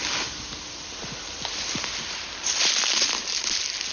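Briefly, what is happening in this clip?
Irregular rustling and crackling.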